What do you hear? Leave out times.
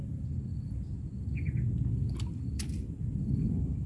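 Outdoor ambience.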